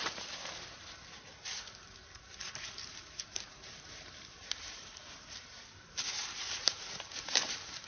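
Rustling of tarp fabric and dry leaf litter with scattered scuffs, as a tarp's bottom edge is handled and its guy lines staked down with pegs. A few short sharp snaps or clicks come near the end, the loudest sounds here.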